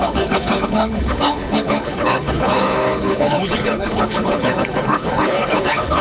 Sofia, Bitaka Flea Market - Bitaka I